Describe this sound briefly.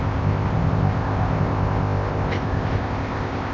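Steady outdoor background rumble of road traffic.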